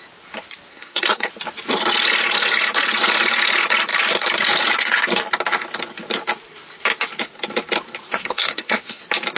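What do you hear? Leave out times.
Workshop handling sounds: an iron pipe fitting and metal parts clinking and knocking against a plywood vise jaw, with short stretches of a cordless drill boring into the iron fitting.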